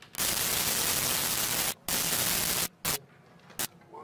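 Loud bursts of static hiss that cut in and out abruptly: a long burst of about a second and a half, a shorter one of under a second, then two brief crackles.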